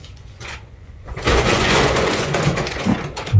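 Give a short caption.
Paper crinkling and rustling.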